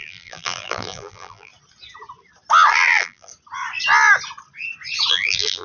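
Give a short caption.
House crows cawing.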